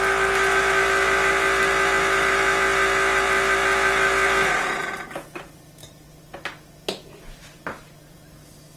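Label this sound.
Van de Graaff generator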